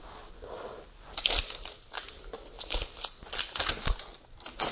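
Hands handling terrarium materials: irregular short rustles and light clicks, starting about one and a half seconds in.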